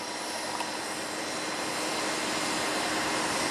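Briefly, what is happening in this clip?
Ford F-550 bucket truck running with its PTO engaged, driving the hydraulics as the aerial boom raises.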